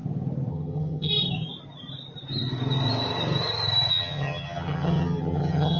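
Street traffic: a motor vehicle engine, likely a motorcycle, running close by with a steady low rumble. A high, thin tone enters about a second in, dips slightly and holds for nearly three seconds before stopping.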